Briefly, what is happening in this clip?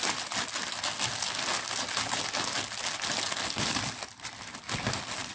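Plastic wrapping crinkling and rustling without a break as it is opened and pulled off.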